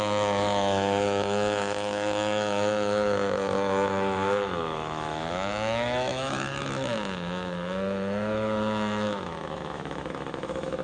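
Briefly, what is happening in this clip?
A 21.2 cc Echo weed-eater two-stroke engine with a straight-pipe exhaust, running hard in an RC boat.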